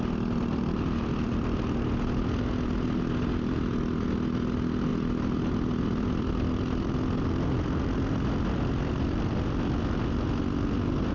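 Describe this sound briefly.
Single-cylinder Briggs & Stratton kart engine running hard at racing speed.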